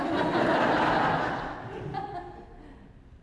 Crowd small Laugh